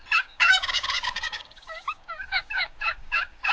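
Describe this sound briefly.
Merriam's wild turkeys calling: runs of rapid, sharp yelps and clucks.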